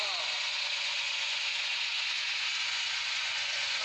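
Tractor engine running steadily as the tractor works through mud, an even hum with no revving or knocks.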